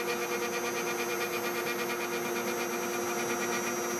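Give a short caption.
CNC router spindle running steadily with a V-bit carving a scroll groove into a poplar blank. It gives a steady whine over cutting noise.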